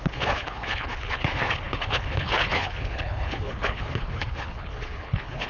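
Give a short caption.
A futnet ball being kicked and headed back and forth and bouncing on the hard court during a rally.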